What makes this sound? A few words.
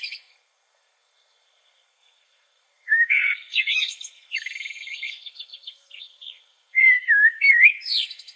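bird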